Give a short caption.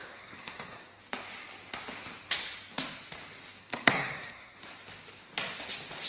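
Strikes landing in a stand-up MMA exchange.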